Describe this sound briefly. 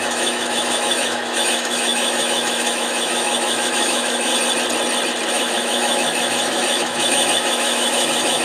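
Harbor Freight mini lathe running steadily under power, its motor and drive giving a constant whine with several fixed tones while a cut is fed by hand.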